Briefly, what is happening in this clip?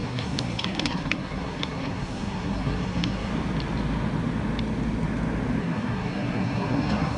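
Steady road and engine rumble heard from inside a car's cabin as it drives slowly.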